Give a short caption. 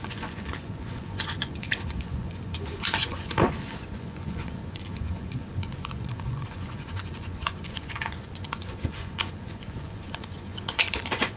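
Scattered light clicks, taps and brief rustles of small metal parts being handled: screws, nuts, an Allen key and a metal motor plate being fitted to an RC car gearbox.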